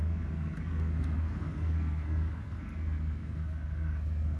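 Steady low hum of a running motor, with a few faint high ticks.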